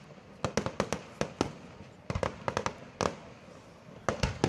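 Aerial fireworks shells bursting in a rapid, irregular series of sharp bangs, coming in clusters with short lulls between them.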